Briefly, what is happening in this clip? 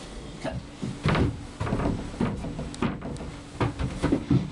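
Cupboard doors knocking and rattling in a quick irregular series of clicks and knocks.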